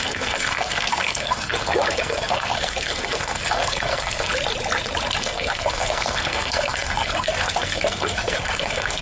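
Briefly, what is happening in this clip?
Aquarium water trickling steadily, a dense, even run of tiny splashes and bubbles that does not let up.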